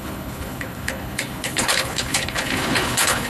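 Wooden spoon knocking and scraping against the inside of a metal pot while ramen noodles are stirred: irregular quick clicks, sparse at first and busier from about a second in.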